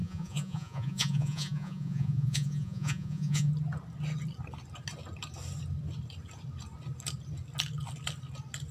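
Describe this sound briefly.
Close-miked chewing of a mouthful of rice and curry, with many small wet clicks and smacks over a steady low hum.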